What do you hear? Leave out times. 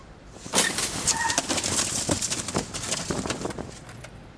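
A vehicle's steady hum.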